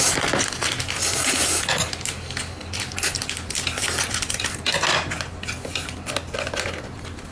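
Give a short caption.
Intermittent handling noise: crinkling and tearing sounds with light clinks of dishes, and short sharp clicks scattered irregularly throughout.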